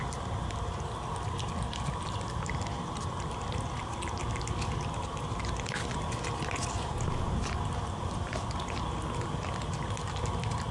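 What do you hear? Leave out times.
A ginger-and-white cat licking paste from a squeeze tube of Churu treat: faint, irregular wet licking and smacking clicks, with a few louder smacks.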